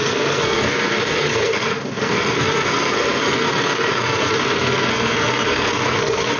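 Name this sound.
drill press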